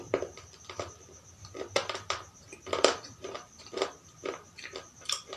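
Close-up crunchy chewing: a series of sharp crisp crunches at an irregular pace, about two a second.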